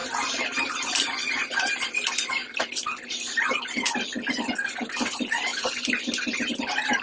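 Grooming scissors snipping through a dog's long coat: a few sharp clicks over faint rustling of fur and hands.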